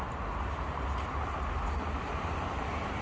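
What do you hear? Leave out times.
Steady road traffic on a wide city avenue.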